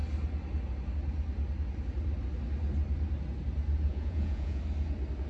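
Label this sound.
jet airliner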